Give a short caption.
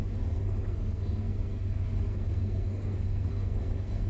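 A combine harvester running while harvesting, heard from inside its cab: a steady, loud, low drone of engine and machinery that holds constant throughout.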